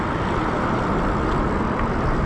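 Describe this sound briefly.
Steady wind rush on the microphone and road noise from an electric bike riding along a busy highway, with traffic passing alongside.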